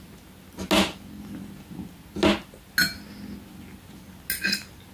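Metal fork on a dinner plate and in the mouth during eating: two sharp clicks, about a second in and two and a half seconds in, a lighter click at three seconds, and a short clink near the end, with quiet chewing between.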